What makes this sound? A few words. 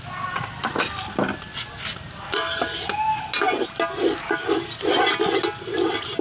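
frying oil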